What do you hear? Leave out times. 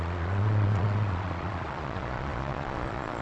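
Shallow river water rushing over rocks and gravel as an even hiss.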